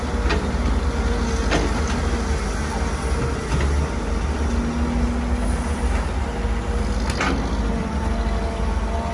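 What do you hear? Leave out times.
Kobelco SK250 excavator's diesel engine running steadily under load, a low drone with a higher tone that rises and fades as the hydraulics work the arm while it digs and loads earth into a dump truck. A few sharp knocks stand out over the drone.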